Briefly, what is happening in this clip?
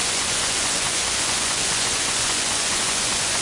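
Loud, steady white-noise static from a damaged videotape soundtrack.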